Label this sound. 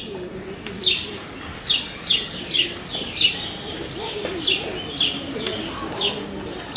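bird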